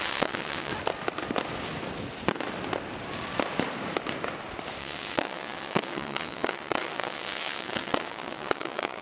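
Many fireworks and firecrackers going off all around, with irregular bangs over a continuous dense crackle. A whistle falls in pitch about four and a half seconds in.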